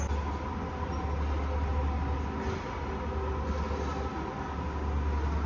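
Steady low rumble of city street noise, traffic and machinery blended together, with a few faint steady tones above it.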